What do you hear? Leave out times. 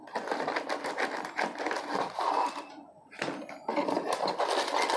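Small cardboard retail box being handled and opened, and a paper insert drawn out of it: irregular rustling, scraping and sliding of card and paper with sharp clicks, broken by a few short pauses.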